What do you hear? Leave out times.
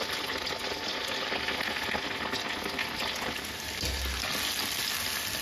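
Tapioca-starch-coated tilapia pieces deep-frying in a wok of hot oil.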